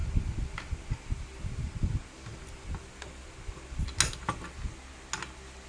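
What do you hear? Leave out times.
Scattered metallic clicks and taps from handling the steel parts of an angle grinder cutting stand and turning its clamp screw with a screwdriver, over a low rumble of handling.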